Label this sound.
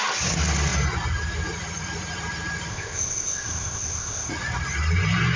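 truck engine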